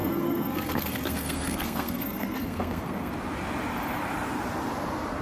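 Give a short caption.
Small motor running steadily as a toy tractor crawls over loose gravel.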